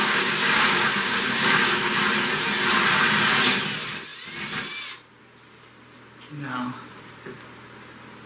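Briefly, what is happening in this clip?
Cordless drill running steadily at speed, boring a larger bit through very hard ceramic wall tile to enlarge a hole.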